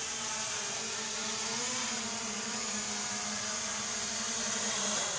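Quadcopter drone's propellers buzzing steadily as it comes back to auto-land, the pitch rising briefly about one and a half seconds in.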